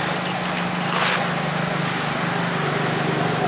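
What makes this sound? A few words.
ambience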